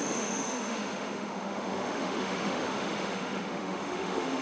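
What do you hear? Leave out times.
Class 754 'Brejlovec' diesel locomotive's engine running as it hauls a passenger train toward and past the listener.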